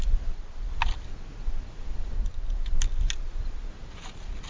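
Small irregular clicks as .22 rimfire cartridges are dropped one at a time into the tubular magazine of a Rossi Gallery pump rifle, brass clinking on the steel tube, about six in all. Heavy wind rumble on the microphone lies under them.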